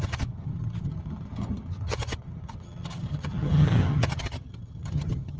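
Hand tool scraping and knocking through packed dirt and grass at the edge of pavement, with scattered sharp clicks and one louder scrape about three and a half seconds in.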